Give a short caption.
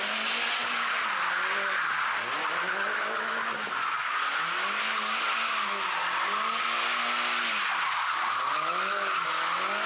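A car engine revving hard.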